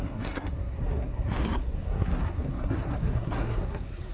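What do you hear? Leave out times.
Wind rushing over the microphone of a motorcycle riding at speed: a loud, steady rumble with frequent gusty surges.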